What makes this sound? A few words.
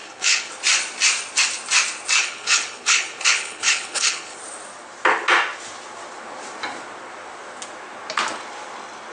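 pepper dispensing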